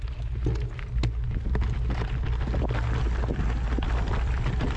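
Wind buffeting the microphone in a steady low rumble, with scattered crackles and ticks throughout.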